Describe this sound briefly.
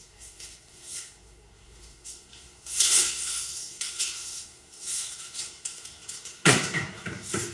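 Black metal wire document-tray frame and mesh trays clinking and rattling as they are handled and fitted together.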